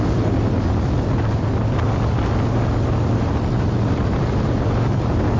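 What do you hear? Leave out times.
Harley-Davidson Roadster's 1202 cc air-cooled V-twin running steadily at highway speed. It is heard as a constant low drone mixed with heavy wind noise on the camera microphone.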